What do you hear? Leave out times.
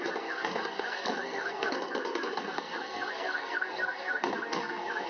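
Fireworks crackling and banging.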